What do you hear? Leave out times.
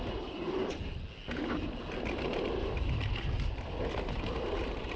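Guerrilla Gravity MegaTrail mountain bike rolling fast down a dirt singletrack. The tyres run steadily over the dirt, with frequent knocks and rattles from the bike over bumps and roots.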